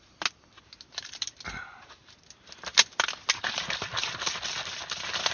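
Plastic water bottle being handled and capped with a few sharp clicks, then shaken from about three seconds in to mix instant coffee into the water, a steady rattling clatter of water and thin plastic.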